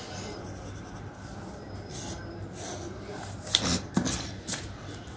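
Graphite pencil drawing on paper, faint, with a few short strokes in the middle, the loudest about four seconds in.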